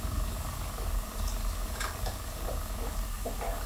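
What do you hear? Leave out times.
Thick egg liqueur poured from a stainless-steel Thermomix mixing bowl through a plastic funnel into a glass bottle, gurgling low and steadily.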